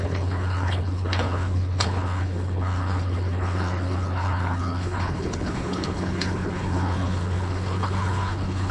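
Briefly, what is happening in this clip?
Diesel earthmoving machine's engine running steadily under load, with irregular knocks and clunks throughout.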